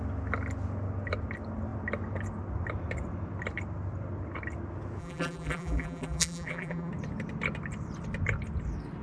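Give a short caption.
Gasoline poured from an upturned plastic bottle into a two-barrel carburetor to prime it, gurgling and dripping in short irregular pops over a low steady rumble.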